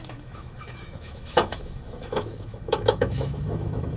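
Scattered clicks and clanks of metal parts and tools being handled on a pickup's stripped front end, with a few sharper knocks near the end. A low vehicle engine hum comes in about halfway.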